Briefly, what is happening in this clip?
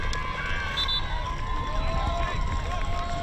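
Distant voices of spectators and players, several calling and talking over one another with no words made out, over a steady low background noise of an open field.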